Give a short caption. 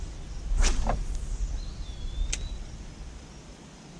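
A cast with a spinning rod and in-line spinner.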